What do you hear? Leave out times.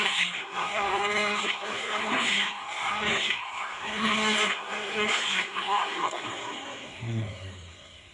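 Corded electric hand planer running loud and high-pitched, its whine wavering in pitch as the blades cut the board.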